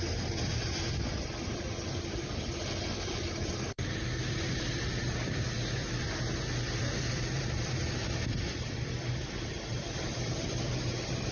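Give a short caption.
Steady machinery hum, an engine running, under a constant hiss.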